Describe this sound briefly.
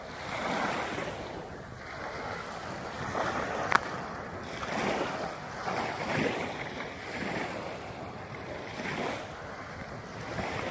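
Small waves washing up onto a pebble beach and drawing back.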